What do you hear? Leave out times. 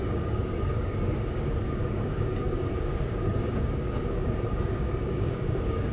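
Fendt 720 tractor running steadily on the move, heard from inside the cab: an even low rumble with a steady high whine over it.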